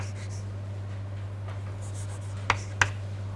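Chalk writing on a chalkboard: a few sharp taps as the chalk strikes the board, one just after the start and two in quick succession near the end, with faint scratching between. A steady low hum runs underneath.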